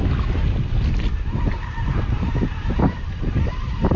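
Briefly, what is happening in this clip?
Wind buffeting the microphone in a steady low rumble, with small waves splashing and slapping against the side of a small boat.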